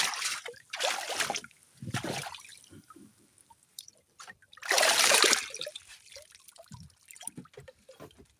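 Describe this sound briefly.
Seawater splashing and trickling in several irregular bursts.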